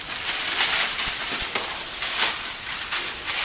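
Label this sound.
plastic bag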